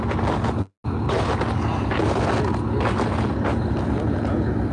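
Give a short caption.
Diesel truck engine idling with a steady low rumble.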